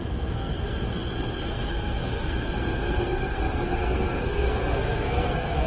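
SMRT CT251 train's traction motors whining as it gets under way, over a steady running rumble. From about halfway through, the whine rises steadily in pitch and grows louder as the train accelerates.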